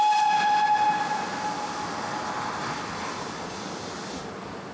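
Steam locomotive whistle: one long blast, already sounding as the sound begins, that fades away over about two seconds, over a steady hiss.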